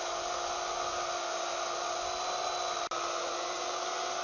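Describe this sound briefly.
A few sharp clicks.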